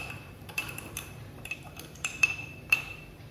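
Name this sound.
spoon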